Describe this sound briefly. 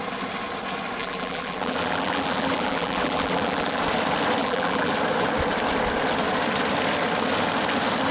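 Large pot of broth boiling hard over an open fire: a steady, dense hiss.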